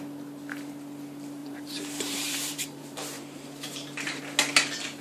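Scattered light clicks and knocks of a plastic caster wheel and the cradle's metal leg tube being handled while the wheel is pushed into the tube, with a brief rustling hiss about two seconds in. A steady low hum runs underneath.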